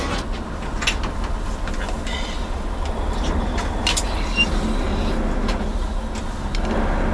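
Fishing boat's engine running steadily with a deep, constant rumble, mixed with the rush of water and wind, and a few light knocks.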